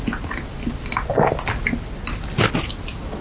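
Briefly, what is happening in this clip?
Close-miked chewing and lip smacking of chocolate cream layer cake, with frequent sharp clicks and a few louder knocks as a metal fork cuts into the cake and its board.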